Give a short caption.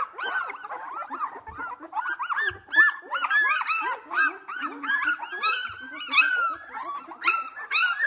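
A litter of two-week-old Australian Labradoodle puppies whimpering and squeaking. Many small voices overlap in a continuous stream of short, high, arching calls.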